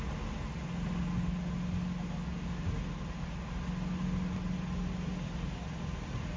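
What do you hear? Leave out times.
Blueprint Engines 302 V8 with Hooker headers and a Magnaflow exhaust, cruising steadily at highway speed. It makes a steady low exhaust drone, heard from inside the car's cabin.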